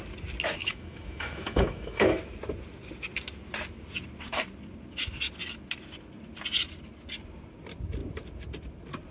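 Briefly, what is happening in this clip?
Scattered clicks, knocks and key jangling as a Lexus RX400h's driver's door is opened and its key and remote fob are handled and put into the ignition.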